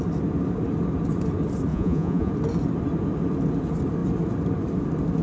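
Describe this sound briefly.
Steady cabin noise of a jet airliner at cruising altitude: a low, even rumble and rush of engine and airflow noise.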